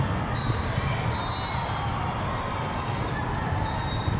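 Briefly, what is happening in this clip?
Busy indoor volleyball hall din: many overlapping voices, sneakers squeaking on the sport court floor, and volleyballs being hit and bouncing, all echoing in a large hall.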